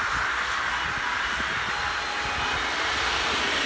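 Steady outdoor rushing noise with a low, fluctuating rumble, the hum of a distant engine-like background.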